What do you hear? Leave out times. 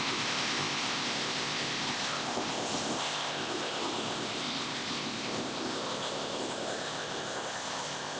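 High-pressure wand of a self-serve car wash spraying water into a pickup truck bed: a loud, steady hiss of spray with a steady low hum underneath.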